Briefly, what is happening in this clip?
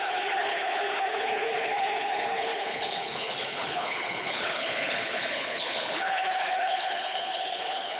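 Live basketball play echoing in a sports hall: a basketball bouncing on the court as it is dribbled, with players and others calling out over the game noise.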